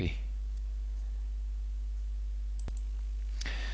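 A single sharp computer mouse click about three seconds in, over a steady low electrical hum.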